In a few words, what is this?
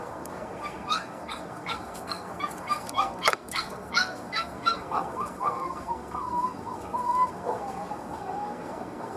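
puppy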